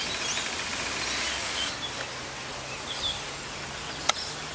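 Backyard outdoor ambience with scattered short bird chirps over a steady hiss and a faint low hum; a single sharp click about four seconds in.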